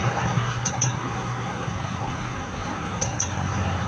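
Two quick double clicks of a computer mouse button, one about a second in and one near the end, over near silence.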